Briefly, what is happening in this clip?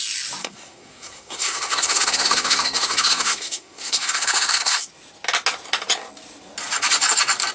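Angle grinder with a flap disc grinding the steel of an old axe head.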